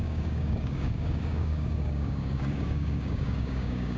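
Yamaha MT-09 Y-AMT's 890 cc three-cylinder CP3 engine running steadily at low revs as the bike slows, heard on board with wind rush; the automated gearbox is being brought down toward first.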